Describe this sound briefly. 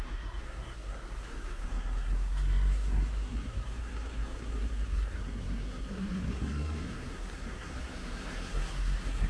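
Road traffic on a city street: cars and a bus passing over a steady low rumble.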